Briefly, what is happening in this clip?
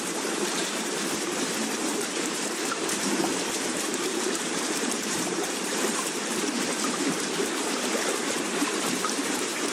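Steady rushing water, an even hiss with no swells or breaks.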